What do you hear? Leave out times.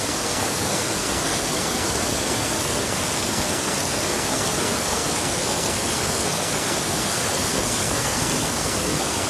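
Umbrella Waterfall's falling water: a loud, steady, even rush of water.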